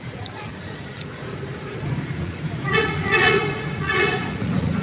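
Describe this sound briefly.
Water pouring and splashing from a steel bowl into a cooking pot.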